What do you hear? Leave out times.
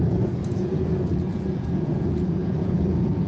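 London Underground District Line train heard from inside the carriage as it pulls away from a station.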